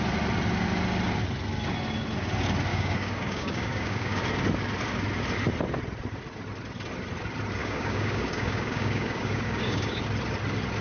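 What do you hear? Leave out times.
Auto-rickshaw engine running steadily as the three-wheeler drives along, heard from inside the open passenger cab with road and wind rush.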